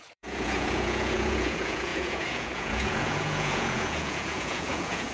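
A motor scooter ridden through floodwater: its small engine running under a loud, steady rush of churned and splashing water. The sound starts abruptly about half a second in.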